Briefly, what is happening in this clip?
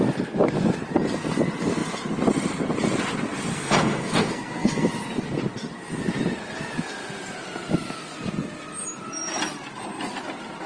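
Mack natural-gas automated side-loader garbage truck running as it pulls up and stops, its air brakes hissing loudly several times. A whine rises and falls in pitch over the engine as the truck works its way to the recycling cart.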